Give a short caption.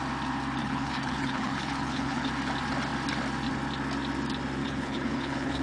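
A steady mechanical hum, like a motor running.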